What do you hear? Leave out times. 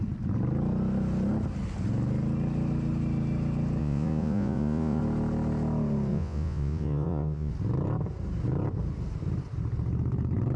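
Tuned 2022 Can-Am Outlander 650 XMR ATV's V-twin engine revving up and down over and over under load as the quad ploughs through deep mud water, with the water splashing.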